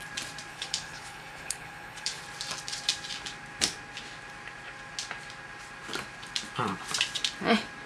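Scattered light clicks and taps from a dachshund tugging at a soft fabric frisbee toy: claws and paws on the wooden floor and the toy being grabbed and shaken, over a faint steady hum. Two short falling vocal sounds come near the end.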